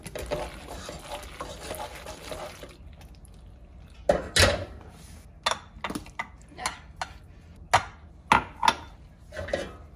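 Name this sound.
spoon stirring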